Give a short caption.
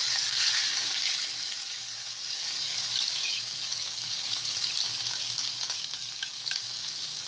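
Sliced onion, tomato and chili sizzling in hot oil in a pan, stirred with a metal spoon that clicks and scrapes against the pan again and again.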